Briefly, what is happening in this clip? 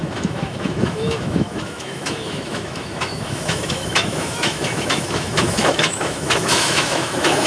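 Narrow-gauge steam tank locomotive drawing a train of coaches slowly past, its wheels clicking over the rail joints.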